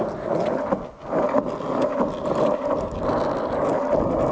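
Skateboard wheels rolling over a driveway with a steady rumble and scattered small clicks and knocks, easing off briefly about a second in.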